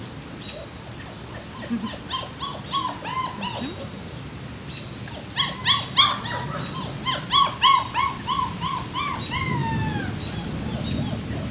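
A puppy yipping: a few short high yips, then a quick run of about ten at roughly three a second, the last sliding down in pitch.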